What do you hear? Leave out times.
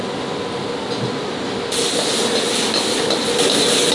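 Commercial kitchen work: scattered clinks and knocks of utensils against pots and pans.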